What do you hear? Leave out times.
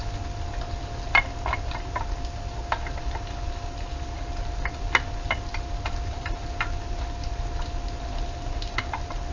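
Irregular light clicks and ticks of hand tools working at a bolt, some in quick clusters and one louder click late on, over a steady low rumble and a constant faint tone.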